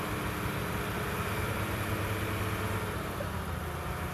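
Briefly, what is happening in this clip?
Komatsu bulldozer's diesel engine.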